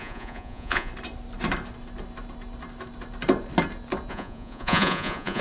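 Scattered light clicks and metallic knocks as a screwdriver works out the last screws of a furnace's sheet-metal back panel, then the panel knocking and rattling as it is lifted off, a little after the middle.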